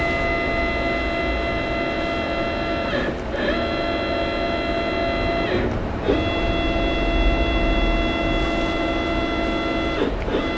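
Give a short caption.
CNC mill axis stepper motors whining while jogged at a steady speed, one axis after another. The steady whine is made of several tones together and comes in five runs, each cut off by a brief pause as the jog key changes, with a slightly different pitch from run to run.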